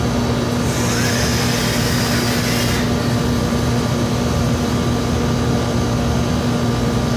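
A vape's dual parallel 24-gauge coil firing at about 180 watts on a 3-series lipo box mod while air is drawn through it. It makes a hiss for about two seconds, starting about half a second in and cutting off sharply. A steady electrical hum runs underneath.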